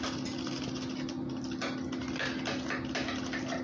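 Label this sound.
bowl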